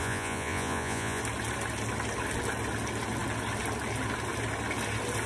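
Chicken pieces frying in hot oil in a pan, a steady sizzle, with a low steady hum underneath.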